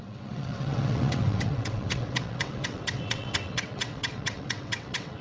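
Steel pliers tapping a fridge compressor's gudgeon-pin lock into the piston, metal on metal: a fast, even run of light ticks, about four a second, starting a little over a second in, with a louder knock at the very end. A low steady hum lies underneath in the first half.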